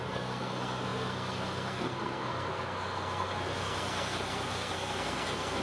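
Passenger ferry's engines running with a steady low drone under a rush of wind and water. The engine note drops about halfway through.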